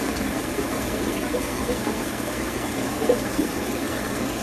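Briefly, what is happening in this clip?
Aquarium water circulating with a steady, low trickling sound, as from a filter or air stone in a turtle tank.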